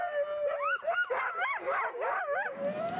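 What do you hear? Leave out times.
Harnessed sled huskies howling and yipping in wavering, rising and falling cries, the excited noise of a team eager to run.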